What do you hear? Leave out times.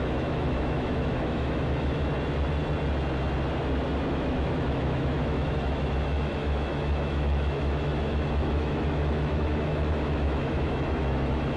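WLtoys V959 quadcopter's motors and propellers whirring in flight, heard loud and close through its own onboard camera microphone. A steady high whine rides on a dense hum, its pitch shifting slightly as the throttle changes.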